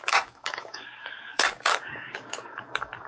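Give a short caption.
Plastic Mini Brands capsule ball being pried open by hand: about nine sharp plastic clicks and snaps as its segments come apart.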